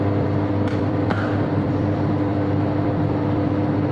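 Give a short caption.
Steady machine hum with a constant low tone and no change in level, with a few faint light taps and clicks from dough being cut and set down on a metal baking tray.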